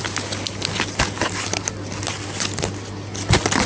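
Clear plastic packaging of a squishy toy crinkling and rustling as it is handled, with a handful of separate sharper crackles, over a steady low hum.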